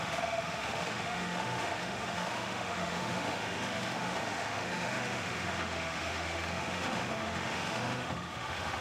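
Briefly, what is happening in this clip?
Arctic Cat Prowler 700 XTX utility vehicle's single-cylinder engine idling steadily while a heavy axle is lowered from a chain hoist.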